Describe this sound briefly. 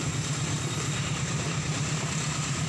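Loaded flat wagons of a rail-carrying freight train rolling past at close range: a steady rumble and rattle of steel wheels on the track.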